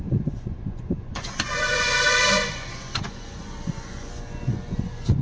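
Maruti Suzuki Swift Dzire's 1.3-litre diesel engine idling steadily, heard inside the cabin. A car horn sounds for about a second, around one and a half seconds in.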